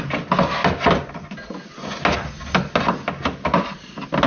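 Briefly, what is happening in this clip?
Hands working wiring at a plastic tractor dash panel.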